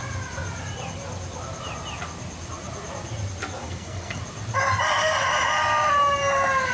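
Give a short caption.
Rooster crowing.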